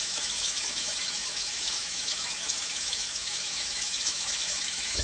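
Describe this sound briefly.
Floured bacaladillas (blue whiting) frying in hot oil in a pan: a steady sizzle.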